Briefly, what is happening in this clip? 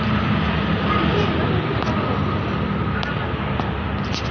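Street traffic: the steady running of car and motorcycle engines on a city road.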